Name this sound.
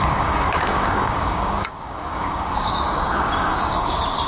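bird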